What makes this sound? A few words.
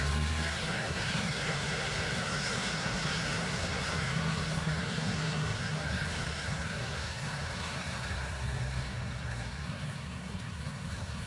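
diesel engine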